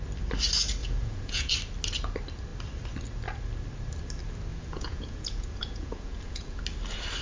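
Close-up mouth sounds of eating a thick, creamy protein yogurt: soft chewing and lip smacking, with scattered small clicks as a tiny fork scoops from the plastic cup. Brief louder smacks come about a second and one and a half seconds in and again near the end.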